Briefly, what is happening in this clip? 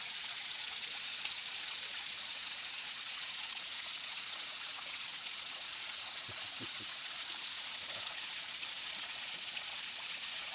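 Water rushing and swirling steadily in a vortex.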